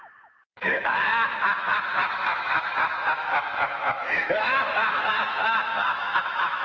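Laugh vocal sample played on its own: after a short drop to silence, a long run of rapid, pulsing laughter starts about a second in.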